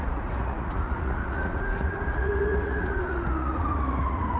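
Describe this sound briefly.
Emergency vehicle siren on a slow wail.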